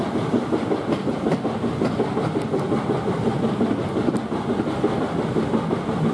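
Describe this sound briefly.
BR Standard 9F 2-10-0 steam locomotive working a train, heard from a carriage window: a steady, rapid exhaust beat mixed with the clickety-clack of the coaches' wheels over the rail joints.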